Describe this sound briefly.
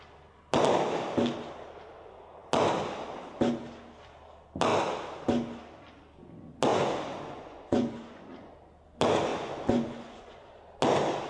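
Black Cat 'God Bless 'Merica' 20-shot consumer fireworks cake firing.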